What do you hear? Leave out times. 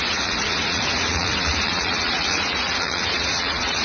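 Steady, even hiss of a heavy downpour in a hailstorm, with no separate hailstone impacts standing out.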